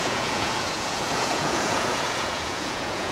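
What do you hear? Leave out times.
Steady rushing noise of sea waves washing onto the beach, with wind.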